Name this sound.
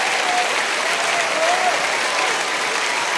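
audience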